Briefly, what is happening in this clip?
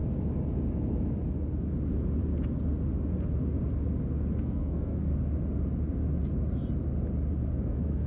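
Steady cabin noise inside an Airbus A319 airliner: a loud, deep rumble with airflow hiss.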